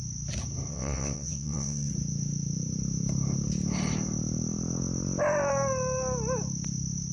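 Insects keep up a steady, high-pitched drone over a low steady hum. About five and a half seconds in, a short pitched call lasts about a second, sliding slightly down in pitch.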